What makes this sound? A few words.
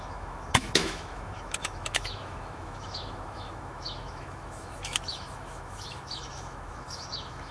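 air rifle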